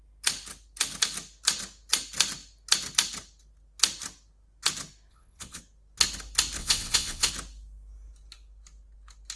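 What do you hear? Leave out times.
Portable typewriter being typed on, its typebars striking the platen through a sheet of tissue paper in quick runs of keystrokes with short pauses between them.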